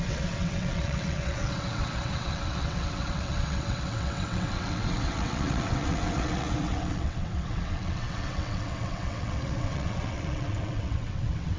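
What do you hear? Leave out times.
Car running, heard from inside its cabin: a steady low rumble of engine and road noise.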